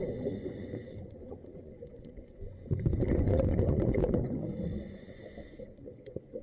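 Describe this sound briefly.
Scuba diver breathing through a regulator underwater.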